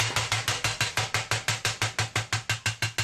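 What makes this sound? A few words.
hammer on metal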